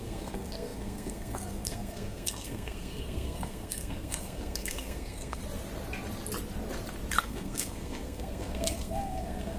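Close-miked chewing and wet mouth clicks of a person eating soft khichdi by hand, with irregular short smacks throughout.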